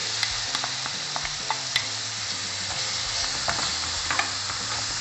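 Processed onion sizzling steadily in a spoonful of hot oil in a frying pan, freshly added, with scattered crackles and clicks as a wooden spoon stirs it.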